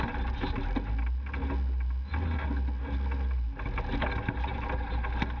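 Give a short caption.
Off-road race vehicle's engine running hard, heard from a hood-mounted camera, with knocks and rattles from the rough dirt track.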